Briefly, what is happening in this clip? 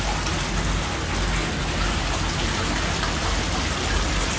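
Hot-spring water pouring and splashing steadily into an open-air rock bath, a continuous even rush of water.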